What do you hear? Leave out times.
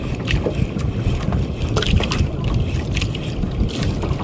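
Wind buffeting the microphone and water sloshing around a small boat, a steady low rumble, with irregular light clicks and knocks scattered through it.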